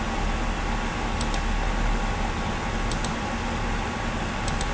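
Computer mouse clicking: faint clicks in close pairs, four times, about a second and a half apart, over a low steady electrical hum.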